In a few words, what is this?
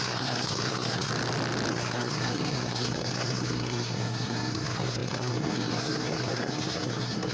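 aircraft engine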